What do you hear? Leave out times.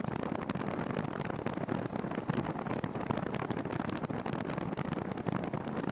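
Steady rushing noise of a bicycle in motion: wind over the handlebar-mounted camera's microphone and the tyres rolling over paved and gravel path, with a fine crackle throughout.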